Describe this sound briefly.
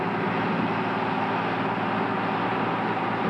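The diesel engines of a Lamborghini Formula 115 and a Lamborghini Racing 165 tractor pulling steadily under load, coupled in tandem to a seven-furrow plough.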